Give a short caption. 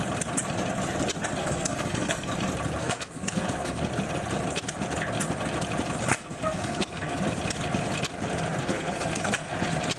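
An engine running steadily.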